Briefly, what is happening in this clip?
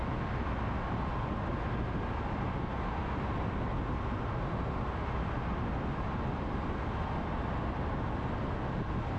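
Steady road noise of a car driving through a road tunnel: an even rush of tyre and engine noise with no change in level and no distinct events.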